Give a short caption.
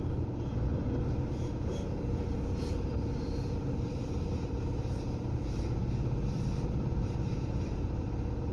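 Onboard running sound of a Seibu 2000 series electric train (set 2007F), heard from inside the car above its HB-2000 underfloor unit: a steady hum with rumbling wheel and rail noise.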